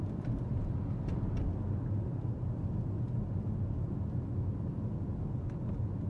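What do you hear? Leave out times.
A car driving, heard from inside the cabin: a steady low rumble of engine and road noise, with a few faint ticks.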